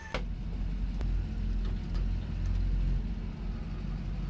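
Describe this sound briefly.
Electric tongue jack on a travel trailer running.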